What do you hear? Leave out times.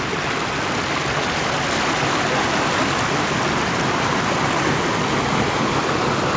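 Waterfall on a mountain stream: water pouring steadily, an even rushing noise.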